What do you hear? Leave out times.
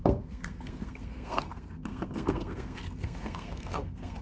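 Pocket knife slitting the packing tape on a cardboard shipping box, with short scrapes and clicks, tape tearing and cardboard rustling.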